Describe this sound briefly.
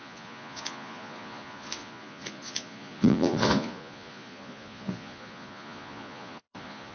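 Hand-tool clicks and small metallic clatter from crimping ring terminals onto speaker cable.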